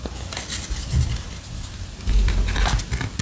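Trading cards being handled and slid against each other in the hands: quiet at first, then several short scrapes and flicks from about halfway through, with low bumps of handling.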